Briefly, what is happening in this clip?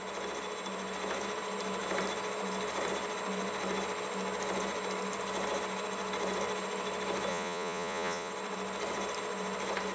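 Gear hob cutting teeth along a metal gear blank on a milling machine set up for hobbing: the machine runs steadily under the cut, a loud even hum with a few whining tones over it and a soft, regular low pulse beneath.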